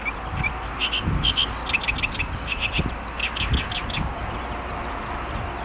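Great reed warbler singing: a run of short syllables repeated in quick clusters, starting about a second in and lasting about three seconds.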